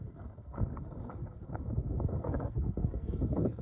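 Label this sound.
rock hammer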